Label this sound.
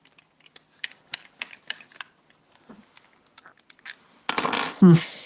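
pen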